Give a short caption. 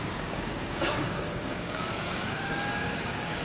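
Walkera 4G6 micro RC helicopter's electric motors and rotors whining.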